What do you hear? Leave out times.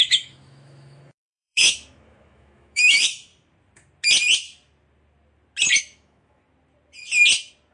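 Masked lovebird giving a long 'ngekek' chatter.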